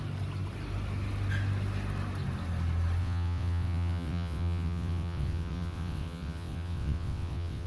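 Water flowing and trickling in a shallow canal, a steady rush, with a low engine hum underneath that shifts in pitch a couple of times.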